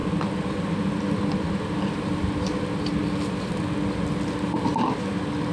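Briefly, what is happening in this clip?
Unpacking a pump mechanical seal by hand.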